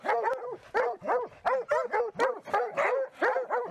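Several coyote hounds barking hard and fast, about three to four barks a second with no break: bay barking at a coyote they hold cornered in a hole in a blowdown.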